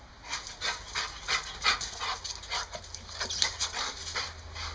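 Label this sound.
dog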